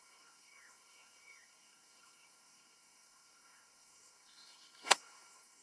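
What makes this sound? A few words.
golf club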